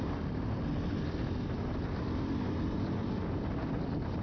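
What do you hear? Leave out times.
2008 KTM 530 EXC's single-cylinder four-stroke engine running under way on a dirt road. Its note wavers up and down several times as the throttle changes.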